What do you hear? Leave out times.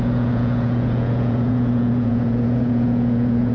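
Gleaner combine's engine running steadily with a deep, even hum under a rushing mechanical noise, heard close up from on the machine.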